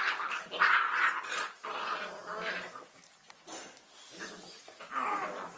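Dogo Argentino puppies play-fighting, growling and yapping at each other in a run of short pitched cries, loudest in the first two seconds, with another burst about five seconds in.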